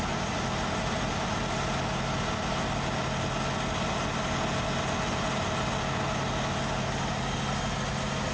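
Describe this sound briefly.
Freshly rebuilt Cummins ISX15 heavy-truck diesel engine idling steadily, heard close up under the open hood, with an even low hum.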